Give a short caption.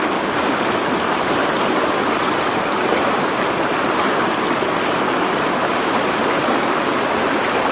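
River whitewater rapids rushing steadily, a continuous churning of water.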